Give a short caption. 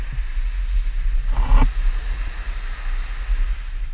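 Wind buffeting an action camera's microphone: an uneven low rumble with hiss.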